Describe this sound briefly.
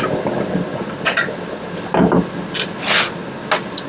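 Handling sounds on a desk as a plastic iced-coffee cup and a tablet case are moved.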